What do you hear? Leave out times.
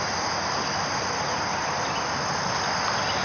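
Steady insect chorus, a shrill buzzing held at several high pitches at once, over a low, even rush of traffic from a nearby highway.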